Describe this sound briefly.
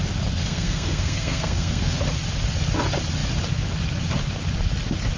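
Steady low rumble with a faint hiss, and a few soft taps as vegetables are laid on fish in a wok.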